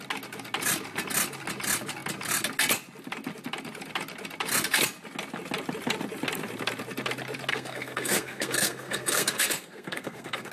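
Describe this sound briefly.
Antique 2½ hp Empire hopper-cooled stationary gas engine running with a fast mechanical clatter.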